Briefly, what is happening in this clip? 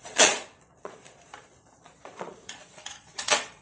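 Knocks and clunks of a portable gas stove's casing being handled and turned over against its hard plastic carrying case: about six separate knocks.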